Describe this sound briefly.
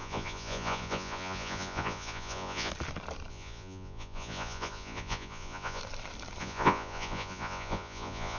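Reformed gym chalk crunching and crumbling as hands squeeze and break the moulded pieces in loose chalk powder: a continuous run of dry crunches and gritty rubbing, with a few louder crunches along the way.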